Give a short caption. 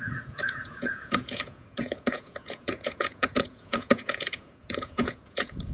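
Irregular pecking, tapping and scratching of a tufted titmouse's bill and feet on a hanging tray feeder and its seed mix as it picks out seeds, heard close up from inside the feeder.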